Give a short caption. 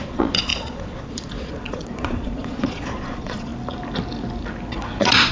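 Two people eating rice and stew: chewing and mouth sounds, with metal spoons clicking and scraping on ceramic plates.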